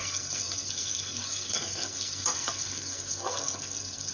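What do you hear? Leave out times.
Hot oil sizzling steadily in a kadhai as a metal ladle scoops out fried capsicum pieces. About four sharp metal clinks come from the ladle knocking against the pan and the plate.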